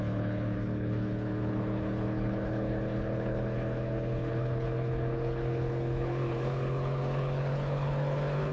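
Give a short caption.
LS V8 in a squarebody pickup, heard from inside the cab, pulling with its pitch climbing slowly and steadily.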